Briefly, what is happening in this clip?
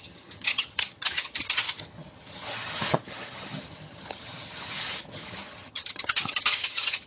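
Nylon fabric of a down sleeping bag and its stuff sack rustling and crinkling, with many sharp crackles and a few longer swishes, as the bag is stuffed into the sack.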